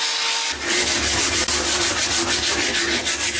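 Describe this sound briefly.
Angle grinder with a sanding disc working a wooden axe handle: a steady motor whine over a grinding hiss.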